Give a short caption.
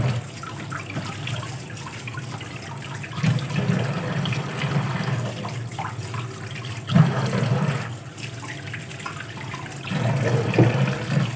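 Kitchen tap running into a steel bowl in a stainless steel sink as raw fish pieces are rinsed and rubbed by hand, the water splashing in repeated surges.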